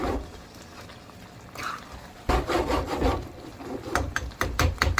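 A ladle stirring and scraping thick chicken curry in a kadhai, in three bursts, with a quick run of sharp clicks near the end.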